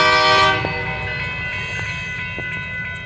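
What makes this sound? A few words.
train horn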